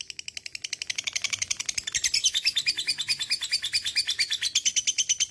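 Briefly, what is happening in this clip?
Blue-mutation peach-faced lovebird giving its long 'ngekek'.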